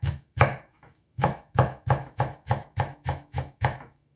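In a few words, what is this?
knife chopping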